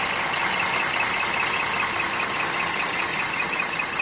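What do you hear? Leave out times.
Scania diesel engine of an Irizar New Century coach idling with an even diesel clatter, growing steadily fainter.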